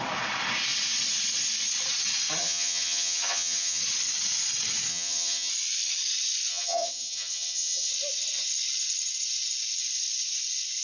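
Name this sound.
blowtorch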